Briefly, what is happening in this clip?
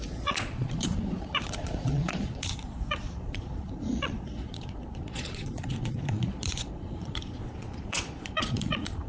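Silicone pop-it fidget toys being pressed and pulled by a capuchin monkey, making sharp, irregular pops and clicks, with a few soft animal sounds between them.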